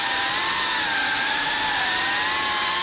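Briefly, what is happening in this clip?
FPV drone's brushless motors and propellers whining loud and close, as picked up by its onboard camera, the pitch rising and falling with the throttle as it manoeuvres.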